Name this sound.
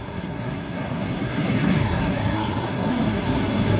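train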